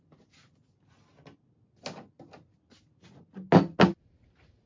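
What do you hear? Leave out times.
Soft rubbing and handling sounds as a thin wooden batten is pressed along a plywood panel.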